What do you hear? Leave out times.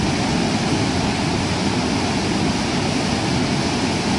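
River water pouring over a concrete weir and churning in whitewater around the bridge piers below it: a loud, steady rush.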